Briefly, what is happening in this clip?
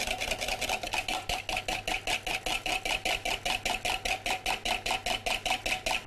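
Wire balloon whisk beating blood-orange juice with soy lecithin in a glass bowl.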